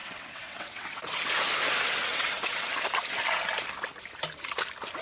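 Water poured from a bowl into a large metal basin of vegetables, a steady rushing pour that swells about a second in. Near the end it gives way to hands splashing and sloshing the vegetables about in the water.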